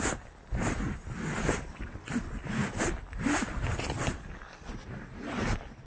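Footsteps through moss and low shrubs on a forest floor at a walking pace, about two steps a second, a little quieter in the last couple of seconds.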